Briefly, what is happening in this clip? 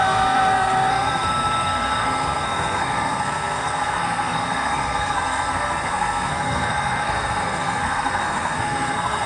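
DCC sound decoder in a Bachmann Class 57/3 model locomotive playing the recorded diesel engine idling steadily through the model's small onboard speaker.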